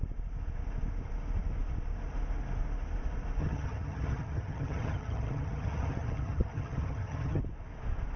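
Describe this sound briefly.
Cummins NTC-400 turbo-diesel inline-six of an M917 military dump truck running steadily while the raised dump bed is lowered.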